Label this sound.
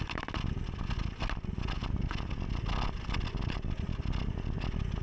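wind noise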